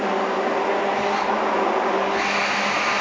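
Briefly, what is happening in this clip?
Hand-held stick blender running in a beaker of protein shake, a steady motor whine.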